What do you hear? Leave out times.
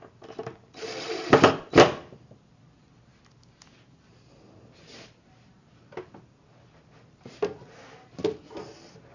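Cordless drill driving 1-inch wood screws through a wooden shelf into a lazy susan turntable.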